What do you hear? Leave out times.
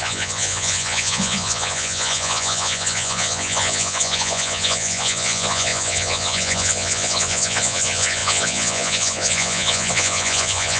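A steady high hiss with no breaks, of the kind made by trickling water.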